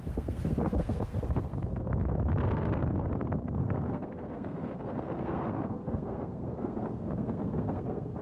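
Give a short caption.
Wind buffeting the microphone in strong, irregular gusts over the steady wash of surf breaking on a beach.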